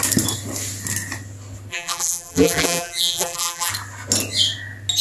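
Metal cookware clinking and knocking as a pot lid is taken off and utensils are handled, with the loudest clatter of knocks about three seconds in and lighter clinks and scrapes after.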